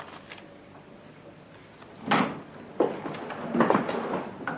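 A door being opened: quiet at first, then two clunks a little under halfway through, followed by a second or so of scraping noise.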